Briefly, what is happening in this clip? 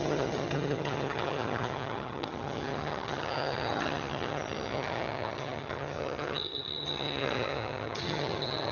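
Table tennis balls clicking off bats and tables, in quick rallies from several matches at once in a sports hall, over a murmur of voices.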